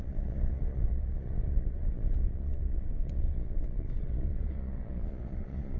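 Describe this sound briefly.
Car driving on the road, heard from inside the cabin: a steady low rumble of engine and tyre noise.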